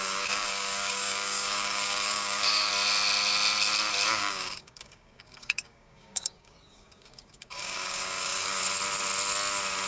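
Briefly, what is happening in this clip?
A few sharp wooden clicks as wooden toy wheels are set down on a cutting mat.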